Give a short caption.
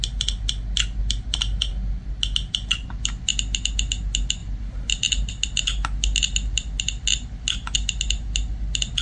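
Radiacode 103 scintillation detector powering on with a short run of quick beeps that step in pitch.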